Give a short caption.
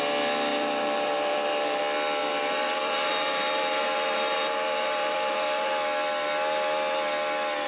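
Steady electrical hum of several layered tones.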